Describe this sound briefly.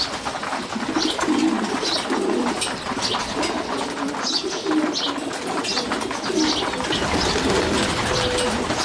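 A flock of racing pigeons cooing continuously: many low coos overlapping, with frequent sharp clicks throughout.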